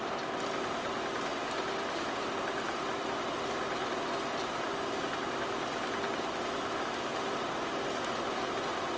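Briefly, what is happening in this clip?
Steady whirring hum of a film projector running, with a constant hiss and no change in pitch or level; the silent footage carries no sound of its own.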